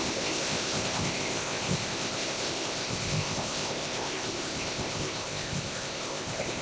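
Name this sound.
water cascade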